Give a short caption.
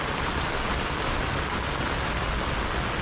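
Steady rain falling on garden foliage, potted plants and wet concrete paving.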